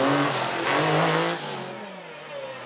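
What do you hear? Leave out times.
Historic rally cars passing one after another at speed, their engines revving up and dropping through gear changes. Tyres squeal now and then.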